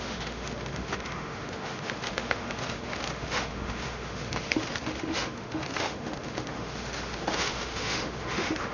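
Tiny kittens scrabbling about in a cardboard box: claws scratching and tapping on cardboard and rustling tissue paper, in a string of short scratches.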